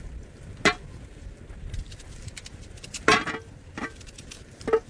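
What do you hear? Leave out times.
Boiled eggs being cracked and peeled by hand over a metal pot: a handful of sharp clicks and cracks of eggshell.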